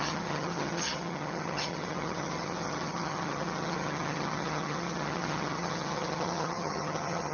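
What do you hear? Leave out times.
Tractor diesel engine running steadily while hooked to a vertical TMR mixer wagon that is mixing a feed ration.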